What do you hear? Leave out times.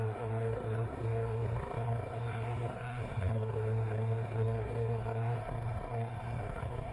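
A 2000 Yamaha R6's 600 cc inline-four engine running hard at high revs, heard from an onboard camera.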